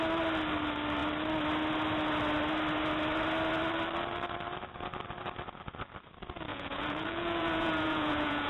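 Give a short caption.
Onboard sound of a racing superbike's engine at speed, its pitch rising and falling repeatedly as it accelerates and slows through the corners, with two brief dips in loudness.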